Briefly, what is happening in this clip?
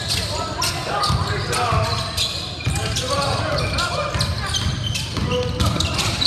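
Basketball game sound echoing in a gymnasium: a ball dribbling on the hardwood floor, with sneakers and players' and spectators' voices calling out.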